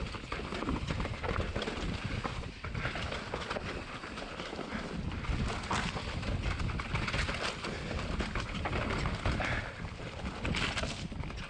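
Mountain bike riding fast down a dirt singletrack: wind buffeting the on-board camera microphone over tyres rolling on dirt and dry leaves, with frequent rattles and knocks from the bike over roots and bumps.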